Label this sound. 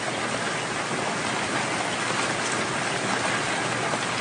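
rain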